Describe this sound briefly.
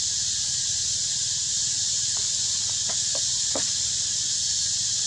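Steady high insect drone of a tropical forest, even throughout.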